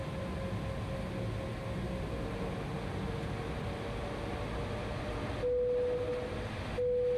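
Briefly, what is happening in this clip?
Inside the cabin of an Embraer E190, its GE CF34 turbofan engines run at low power with a steady rumble and a steady whine.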